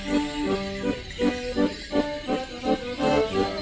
This is the sound of the Kennet Morris Men performing a one man jig at the Goring Heath Almshouses as part of their May Morning celebrations. This Morris side have been performing here for sixty years.